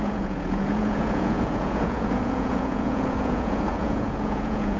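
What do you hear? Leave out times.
Off-road vehicle's engine heard from inside the cabin while driving a rough dirt track, running steadily.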